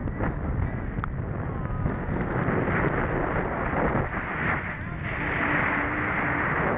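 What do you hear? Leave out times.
Wind buffeting the microphone and water rushing and spraying under a towed inflatable tube skimming across a boat's wake at speed.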